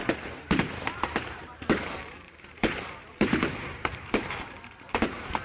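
Aerial fireworks bursting: an irregular, rapid string of loud, sharp bangs, two or three a second, each trailing off briefly before the next.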